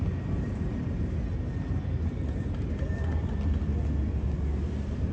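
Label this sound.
traffic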